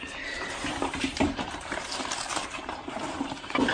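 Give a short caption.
Rummaging through a cluttered drawer: small objects clattering, knocking and rustling against each other at irregular moments.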